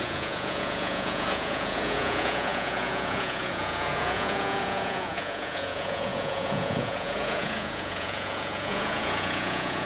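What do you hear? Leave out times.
John Deere 2038R compact tractor's diesel engine running steadily, its speed rising and falling at times.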